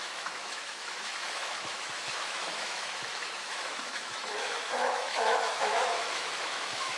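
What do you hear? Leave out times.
Water in a polar bear's pool: a steady rush of water.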